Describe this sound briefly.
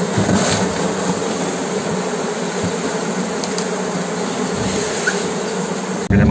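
Swarm of honeybees buzzing steadily in and around the cardboard box they have just been put into.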